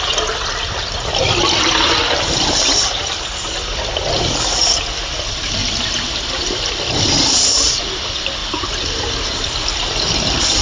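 A scuba diver breathing on a regulator underwater: each exhale releases a rush of bubbles, about every three seconds, over a steady underwater hiss.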